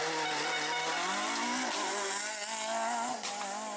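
Renault Clio rally car's engine taken hard through a tight corner. It pulls low at first, then rises as the car accelerates out, with a brief break for a gear change about two seconds in before running on higher.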